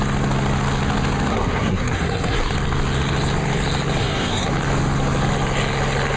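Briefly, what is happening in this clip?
Robinson R44 helicopter flying low overhead: the steady beat of its two-bladed main rotor with the engine beneath.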